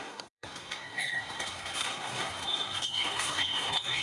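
Hand-cranked stainless-steel honey extractor spun fast with its lid closed, the drum and crank gearing rumbling steadily with repeated short high squeaks, as the spinning flings honey out of the comb frames. There is a brief break about half a second in.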